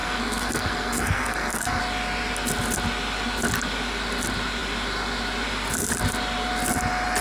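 Vacuum cleaner running steadily while its crevice tool sucks up carpet fluff and small debris, with scattered clicks and rattles as bits are pulled into the nozzle, a short flurry of them about five and a half seconds in.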